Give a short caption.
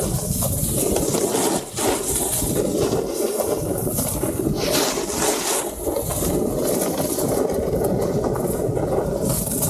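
Snowboard sliding and carving over groomed snow at speed, its base and edge scraping the surface, with wind rushing over the microphone of a rider-carried camera; a steady rush with no breaks.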